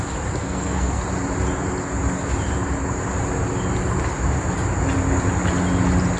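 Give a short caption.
Insects droning in a steady high pitch, over a constant hiss and a low rumble.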